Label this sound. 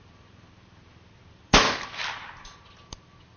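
pistol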